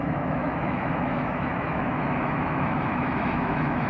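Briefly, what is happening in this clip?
Four-engine Airbus A340 jet on final approach, its engines running throughout.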